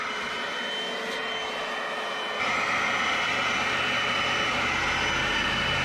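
Bissell Little Green portable carpet and upholstery cleaner running steadily, with a high motor whine over a rushing suction noise, its hose tool working a fabric car seat. A little under two and a half seconds in it gets louder and a deeper hum comes in.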